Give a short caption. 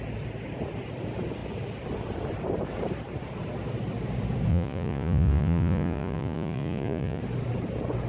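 Wind buffeting the microphone and water rushing past a moving river tour boat, over the steady low hum of the boat's engine.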